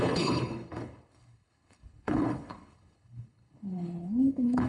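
Kitchen clatter with a short metallic clink in the first second, then one sharp knock a little over two seconds in, as of a bowl or dish set down on a table. A person's drawn-out voice comes in near the end.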